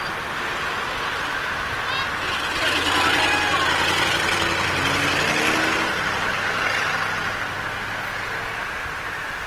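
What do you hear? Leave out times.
Road traffic passing a crowd: car engines, voices and horn toots.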